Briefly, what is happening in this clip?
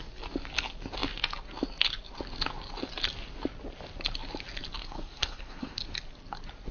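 Close-miked chewing of food.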